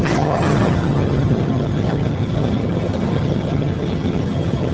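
Molten metal pouring from a furnace spout into a ladle: a sudden hissing splash about a quarter of a second in, then a steady low drone of foundry machinery under the pour.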